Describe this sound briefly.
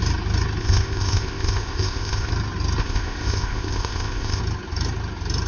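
Diesel tractor engine running steadily.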